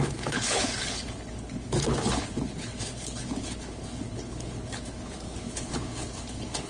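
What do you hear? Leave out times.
A few scattered soft knocks and handling sounds: a knife cutting cooked pork spareribs into rib tips on a plastic cutting board, and the pieces being moved into a plastic food pan.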